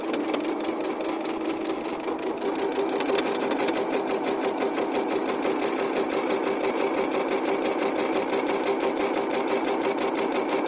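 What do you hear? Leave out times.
EverSewn Sparrow 25 computerized sewing machine running steadily as it stitches a buttonhole with its one-step buttonhole foot.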